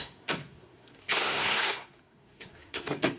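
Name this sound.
power tool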